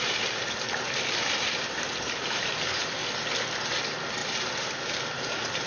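Soaked rice being poured into a large pot of boiling water, a steady watery hiss and patter of grains splashing in over the bubbling boil, a little louder in the first two seconds.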